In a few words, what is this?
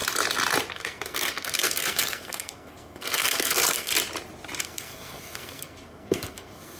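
baking paper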